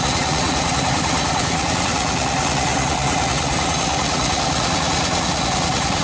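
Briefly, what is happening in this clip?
Engine of a homemade bandsaw sawmill running steadily.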